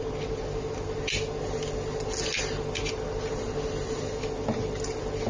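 USB plug of a flexible LED lamp clicking into the USB output port of a LiitoKala Lii-100 battery charger: one sharp click about a second in and a weaker one about a second later, followed by a few faint ticks of handling, over a faint steady hum.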